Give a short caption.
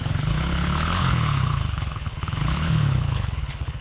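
Off-road motorcycle engine revving loudly, its pitch rising and falling again and again as the throttle is worked.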